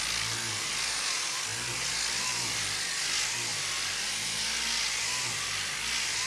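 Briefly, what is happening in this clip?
Sandpaper rasping over cured body filler in repeated criss-crossing strokes, taking off the guide coat to show the high and low spots on the panel.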